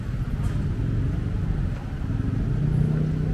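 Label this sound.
road traffic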